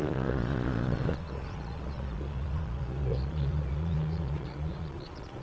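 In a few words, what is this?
engine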